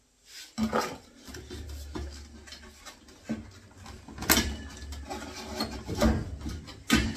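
Handling noise as a flexible grey HEP2O plastic pipe is pushed down under the floorboards: scattered knocks and rubbing of pipe against wood over a low rumble, the loudest knocks a little past halfway.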